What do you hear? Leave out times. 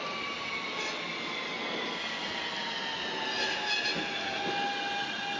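R160B Siemens subway train braking into a station.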